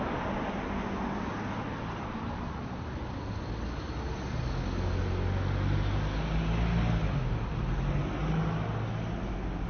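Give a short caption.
Road traffic on a wet city street: a steady hiss of tyres on wet tarmac.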